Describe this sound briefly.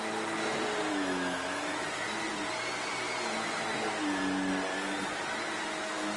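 A steady electric motor runs with a loud whooshing air noise and a constant hum.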